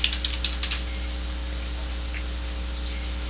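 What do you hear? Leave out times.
Computer keyboard typing, faint, in runs of quick keystrokes with short pauses between, over a steady low electrical hum.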